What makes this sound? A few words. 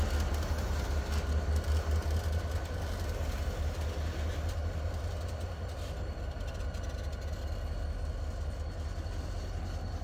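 freight train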